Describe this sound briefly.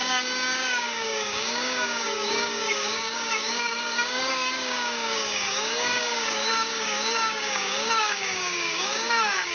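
Electric hand planer running and cutting wood, its motor pitch dipping and recovering with each pass as the blades bite.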